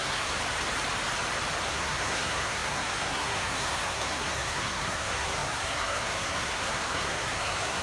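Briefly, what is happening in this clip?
A small stream flowing: a steady, even rushing hiss of water.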